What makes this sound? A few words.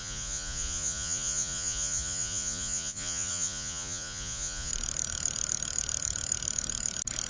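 fidget spinner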